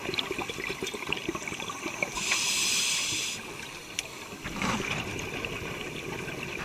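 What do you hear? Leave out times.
Underwater sound of scuba diving picked up by the diver's camera: constant crackling and gurgling water noise.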